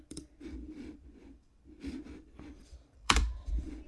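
Scattered light clicks and taps from a computer keyboard and mouse, with one louder knock about three seconds in.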